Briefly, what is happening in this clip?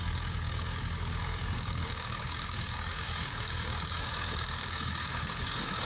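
Kubota M6040 tractor's diesel engine running steadily under load while plowing.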